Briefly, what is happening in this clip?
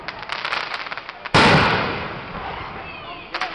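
Fireworks display.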